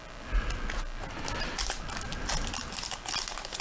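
Paper-and-foil wrapper of a Baseball Treasure coin pack being torn open and crinkled by hand: a run of faint crackles and tearing sounds starting about half a second in.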